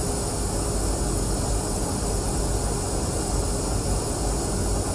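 Steady in-flight noise inside an aerial-refuelling tanker during a boom hookup: a low engine and airflow rumble with an even hiss and a faint steady hum.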